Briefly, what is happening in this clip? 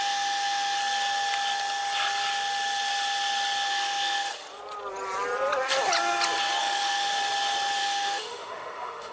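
Metal lathe running, its cutting tool turning down a spinning shaft, with a steady whine over the scrape of the cut.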